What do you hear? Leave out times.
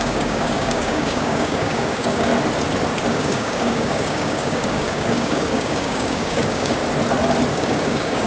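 Steady rain falling: an even hiss with scattered sharper drop sounds.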